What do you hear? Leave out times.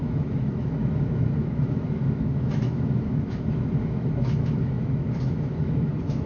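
Electrolux tumble dryer running mid-cycle.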